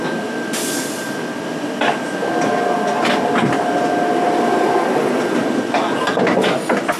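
Banknote sheet-handling machinery running, with scattered mechanical clicks and knocks. There is a short hiss about half a second in, a steady tone through the middle, and a brief run of clattering around six seconds in.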